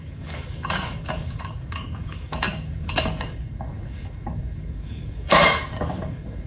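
Wire swing-top clasp on a glass bottle of kombucha being handled, with a few light clicks, then one loud, sharp click about five and a half seconds in as the clasp snaps shut.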